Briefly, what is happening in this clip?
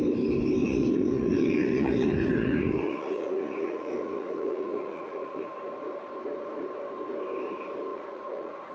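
Electric bike under way at speed: a steady motor whine.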